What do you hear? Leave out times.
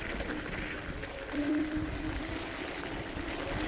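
Kaabo Mantis Pro electric scooter riding over a dirt and gravel trail: wind buffeting the microphone over the rumble of the tyres.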